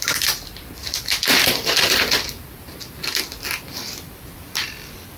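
A small plastic spare-parts bag crinkling as it is handled and opened. Near the end comes a light click as a tiny replacement gear drops onto the wooden tabletop.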